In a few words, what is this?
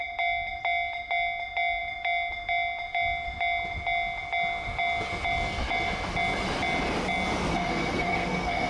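train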